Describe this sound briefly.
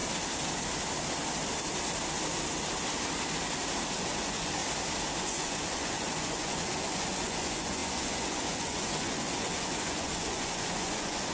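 Long freight train of open wagons running through at speed: a steady, loud rumble and rattle of steel wheels on the rails that does not let up.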